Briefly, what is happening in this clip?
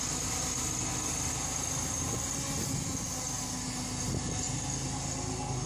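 Small engine of a home-built wheel loader running steadily as it pushes and lifts snow with its bucket.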